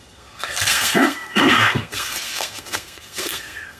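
Rustling and scraping as a banjo wrapped in a thin white protective sheet is pulled out of its padded gig bag, the loudest scrape about one and a half seconds in, followed by a few light knocks of handling.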